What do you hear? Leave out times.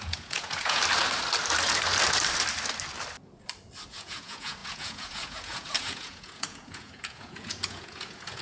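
Small dead conifer trees being pushed over and pulled down through standing branches: dry twigs crackling and snapping, with branches rustling, in several long bursts.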